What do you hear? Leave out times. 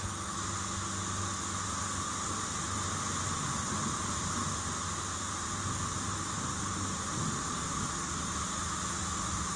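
Two pressure-washer lances spraying water onto a car's bodywork: a steady hiss of the jets, with a steady low machine hum underneath.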